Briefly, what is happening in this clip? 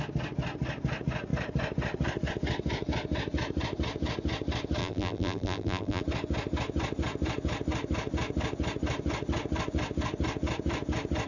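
Krimo single-cylinder 21.9-litre hot-bulb oil engine from the late 1930s running steadily, with a fast, even beat.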